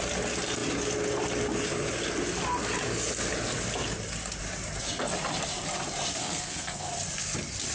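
Goats tearing and chewing fresh green grass: a steady, irregular crackle of crunching and rustling stems, over a steady high-pitched hiss.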